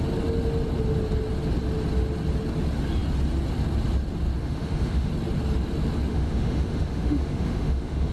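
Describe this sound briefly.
Steady low rumble in the passenger cabin of an Airbus A380 taxiing on the ground, engines at taxi power and wheels rolling.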